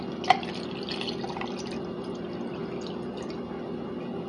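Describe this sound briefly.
A drink poured from a glass carafe into a wine glass full of ice cubes.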